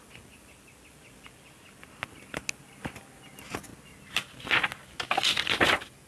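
Glossy comic book pages being handled and turned. There are a few scattered soft clicks, then a burst of loud paper crackling about four to five and a half seconds in.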